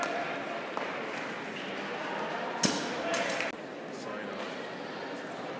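Echoing chatter and calls of people in a large indoor sports hall, with one sharp clack about two and a half seconds in.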